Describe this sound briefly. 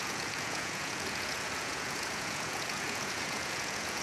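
Steady splashing of water pouring from a pipe outlet into a pool.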